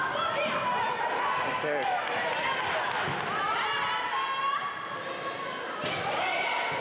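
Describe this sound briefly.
Volleyball rally in a gym: sharp thuds of the ball being served and hit, mixed with continual shouting and cheering from players and spectators.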